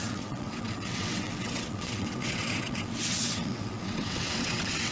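Pencil tracing along a line on a paper template laid over plywood: scratchy strokes of the lead on paper, the longest and loudest about three seconds in, with a faint steady low hum behind.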